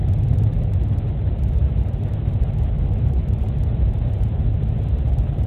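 Steady low rumble with a faint hiss, heard through a home security camera's small microphone, with no separate cracks or knocks.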